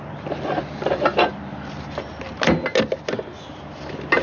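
Screw-type boat stand being wound down by its crossbar handle, its wooden pad dropping away from the hull: a series of knocks and scrapes of metal and wood, the loudest about two and a half seconds in.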